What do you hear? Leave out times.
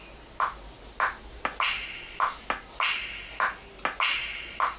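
Sparse programmed drum beat from a software drum kit in Logic Pro X.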